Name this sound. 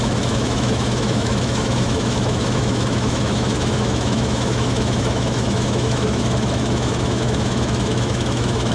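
diesel engine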